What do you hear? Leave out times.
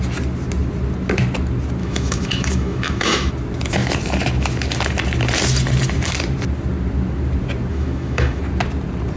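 Unboxing handling sounds: a cardboard box being opened, with packaging rustling and crinkling in short bursts and scattered sharp taps and clicks as a tablet case is lifted out and handled. A faint steady low hum runs underneath.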